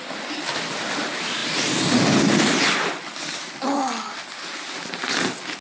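A sleeping pad with a boy lying on it sliding and bumping down carpeted stairs: a rushing, scraping noise that builds to its loudest about two and a half seconds in. A child's short voice with falling pitch follows about four seconds in, then a couple of knocks, before the sound cuts off suddenly.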